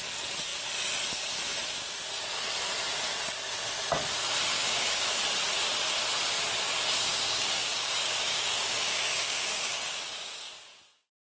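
Marinated beef steaks frying in oil in a hot pan: a steady sizzle, with one sharp click about four seconds in. The sizzle fades out shortly before the end.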